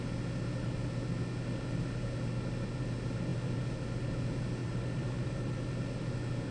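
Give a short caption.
EZ Air Select HEPA air cleaner's blower running steadily: a constant rush of air with a strong low hum.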